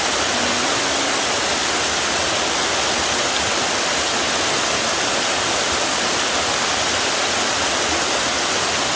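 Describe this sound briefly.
A shallow, boulder-strewn forest stream running over rocks and small cascades: a steady, even rush of water.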